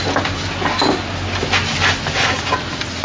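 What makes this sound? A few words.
kitchen utensils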